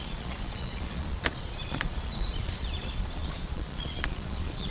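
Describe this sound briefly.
Outdoor ambience: a steady low rumble with faint, scattered bird chirps and a few sharp clicks.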